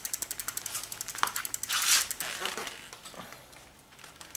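Rear hub freewheel of a 26-inch mountain bike clicking rapidly as the lifted rear wheel spins, the clicks fading and slowing. About two seconds in there is a short hiss as the rear disc brake is applied and stops the wheel.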